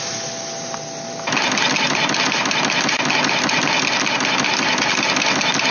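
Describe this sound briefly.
CNC spring coiling machine running at production speed, coiling and cutting 0.6 mm wire springs at about 300 a minute: a steady, fast mechanical clatter with a constant whine.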